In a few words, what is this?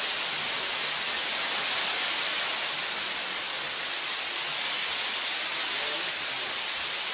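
rain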